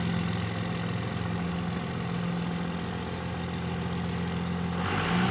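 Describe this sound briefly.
A 2002 Dodge Ram 3500's 5.9 L Cummins inline-six diesel idles steadily.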